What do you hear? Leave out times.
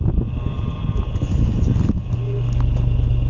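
Harbor Breeze Breezeway 30-inch hugger ceiling fan running, with a low rumble of air from its spinning blades on the microphone.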